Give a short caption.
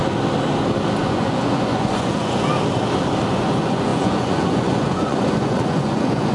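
Boeing 757-200's Rolls-Royce RB211 turbofan engines at takeoff thrust, heard from inside the cabin over the wing: a steady, loud roar with a held hum in it, through the takeoff roll and the lift-off.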